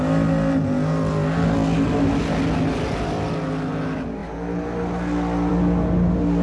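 Big-tyre drag car engine held at high revs during a burnout, tyres spinning and smoking. The engine note holds steady, dips briefly about halfway through, and cuts off sharply near the end.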